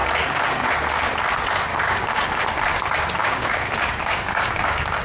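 Audience applauding steadily: many hands clapping at once in a dense, even patter.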